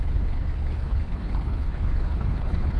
Nongquan Rd., Yilan City - Trains traveling through
Traffic Sound, Trains traveling through, Next to the railway
Sony PCM D50+ Soundman OKM II